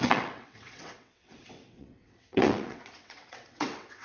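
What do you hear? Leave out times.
Cardboard packaging of a new stainless steel pot being opened and pulled apart, with several sharp knocks and thuds of cardboard.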